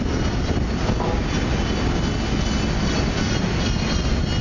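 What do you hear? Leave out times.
Steady drone of heavy plant machinery.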